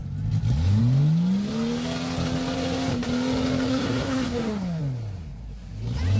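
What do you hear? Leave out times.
Jeep Cherokee XJ engine revving hard under load as its tyres spin in the mud.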